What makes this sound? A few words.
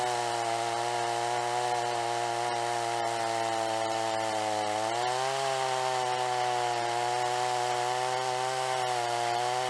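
chainsaw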